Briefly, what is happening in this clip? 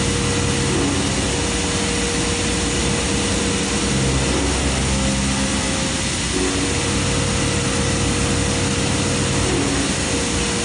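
Mori Seiki NV5000 vertical machining center running a drilling cycle: the spindle turns and coolant sprays as holes are drilled in bent sheet-metal cable bands.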